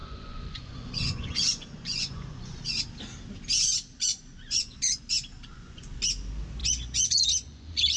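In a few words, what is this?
lovebird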